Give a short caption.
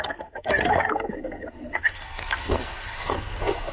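Water sloshing, splashing and gurgling around a camera in a waterproof housing as it is dipped under the surface and brought back up, the sound muffled by the case.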